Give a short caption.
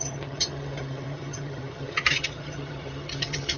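Red onion being peeled by hand: scattered light crackles and clicks from its dry papery skin.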